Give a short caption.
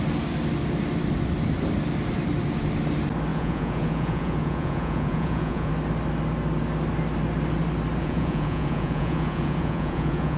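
Industrial wood chipper plant running with a steady machine hum.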